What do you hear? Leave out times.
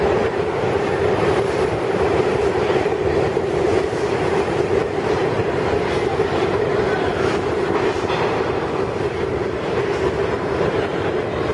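R46 New York City subway train pulling out of the underground station and running along the platform.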